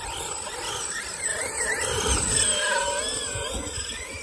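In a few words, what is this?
RC car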